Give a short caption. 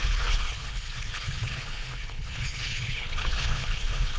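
Wind buffeting a moving action camera's microphone on a downhill ski run, with skis scraping and hissing over groomed snow, the hiss swelling and fading.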